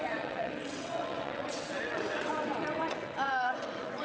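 Overlapping chatter of many people echoing in a large hall, with one loud wavering voice calling out briefly near the end.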